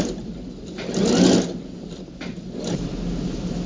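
Domestic electric sewing machine stitching through coat fabric in short runs, the longest and loudest about a second in, with a few quicker stitches near the end.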